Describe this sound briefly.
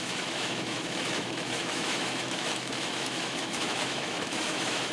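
Heavy rain beating steadily on a car's windshield and roof, heard from inside the car during a severe thunderstorm downpour.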